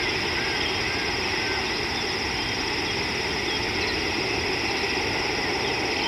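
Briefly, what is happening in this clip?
Steady outdoor wildlife ambience: a constant insect drone and hiss.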